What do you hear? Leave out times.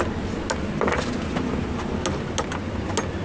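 Hammer tapping on metal: about nine sharp strikes at uneven spacing, a couple of them ringing briefly.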